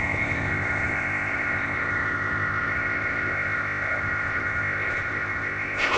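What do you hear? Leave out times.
Steady electrical hum with a thin high whine, and a few faint soft clicks.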